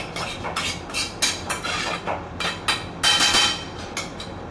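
Metal spoon scraping and clinking against a stainless steel frying pan as clams and cherry tomatoes are spooned out onto a plate. It is a quick, irregular run of scrapes and clinks; the loudest cluster, about three and a half seconds in, rings briefly, and the clatter stops shortly before the end.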